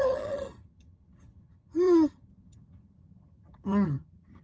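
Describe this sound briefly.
A man's wordless sounds of pleasure while savoring a spoonful of ice cream: a breath.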